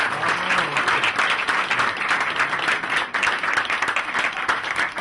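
Small roomful of people applauding, a dense, steady patter of many hands clapping with a few voices faintly mixed in.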